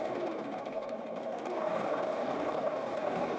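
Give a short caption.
Bernina 550 sewing machine stitching steadily in free-motion quilting, a fast, even run of needle strokes. Its speed is set by the Bernina Stitch Regulator, which follows how fast the quilt is moved.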